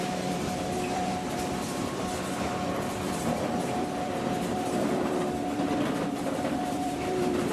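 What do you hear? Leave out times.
Freight train of tank, car-carrier and hopper wagons rolling past at close range: a steady rumble and clickety-clack of wheels over the rails.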